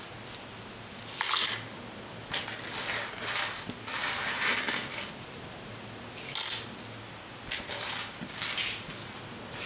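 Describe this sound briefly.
Rice pasta being stirred in a pot of boiling water: irregular scraping and splashing bursts.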